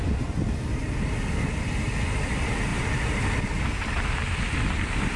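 Steady rush of wind buffeting a GoPro's microphone while a mountain bike rolls along a dirt track, with the low rumble of the tyres and frame on the rough surface. A single sharp tick a little before the middle.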